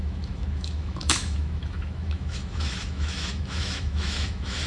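Boiled crawfish claw cracked open between the teeth with one sharp crack about a second in, then soft wet sucking and chewing, about three a second, as the meat is eaten from the shell.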